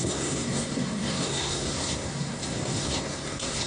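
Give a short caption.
Sugar syrup boiling in a metal pot with a steady bubbling hiss, stirred with a spoon that clicks and scrapes against the pot now and then. Lemon juice has just been stirred in to bring the scum to the surface.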